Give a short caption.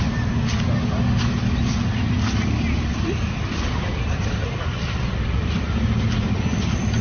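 Outdoor park ambience: a steady low rumble with faint, indistinct voices of people in the distance.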